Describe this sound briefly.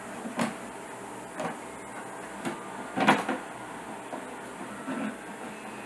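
Perforated net housing being fitted onto a convector room heater's plastic body, giving a series of short clicks and knocks as it is pressed and seated.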